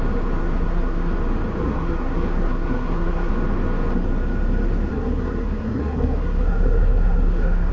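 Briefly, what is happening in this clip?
Engine of a parked vehicle idling, a steady low rumble heard from inside the cabin, with slight swells in level.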